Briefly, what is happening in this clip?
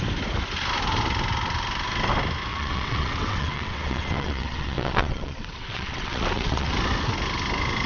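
Hero Xpulse 200's single-cylinder engine running under way on a dirt trail, with wind buffeting the microphone. A few sharp knocks stand out.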